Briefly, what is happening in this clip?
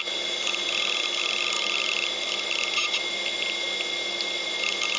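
Old 8 GB hard drive running with its cover off: a steady spindle whine with repeated bursts of rapid head-seek chatter as it keeps writing a file.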